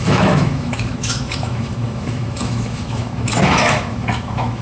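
Wooden chopsticks knocking against a ceramic bowl a few times while eating, the loudest knock about three and a half seconds in, over a steady low hum.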